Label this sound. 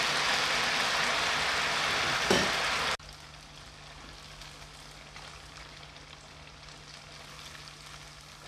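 deep frying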